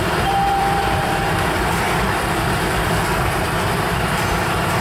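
Steady restaurant room noise: a constant rumbling hum, with a faint thin tone for about a second near the start.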